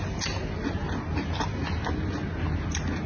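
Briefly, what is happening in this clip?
Close-up mouth sounds of a person eating.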